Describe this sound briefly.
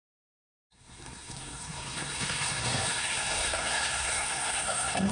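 Kitchen faucet running a full stream into a metal pot in a stainless steel sink, the pot filling with water.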